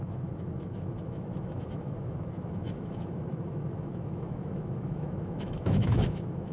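Steady low rumble of road and traffic noise heard inside a Tesla's cabin at an intersection, with a short, louder double sound about five and a half seconds in.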